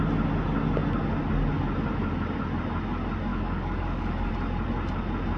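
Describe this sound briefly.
Steady mechanical drone with a strong low hum.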